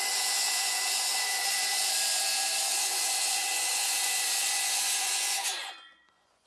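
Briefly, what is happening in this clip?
Milwaukee Fuel circular saw cutting plywood.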